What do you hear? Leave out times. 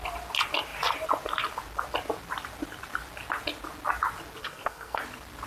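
Close-up, faint eating sounds of a person eating rice and egg curry by hand: many short, wet chewing clicks and lip smacks all through.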